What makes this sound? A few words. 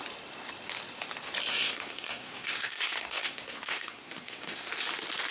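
plastic packaging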